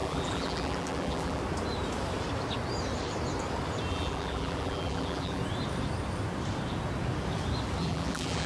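Outdoor ambience: a steady background hiss with faint, scattered bird chirps, and one sharp click near the end.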